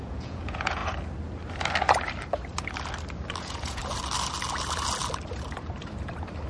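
Contents of a small plastic box pouring out over water for a couple of seconds, about halfway through, over a steady low waterside rumble with scattered handling clicks and knocks.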